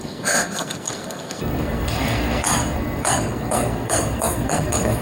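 A small ball bouncing on a hard wooden floor: a first loud bounce, then a run of bounces that come quicker and fainter as it settles.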